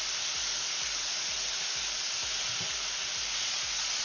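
Large cubes of chicken breast searing in hot vegetable oil in a frying pan on their second side, a loud steady sizzle.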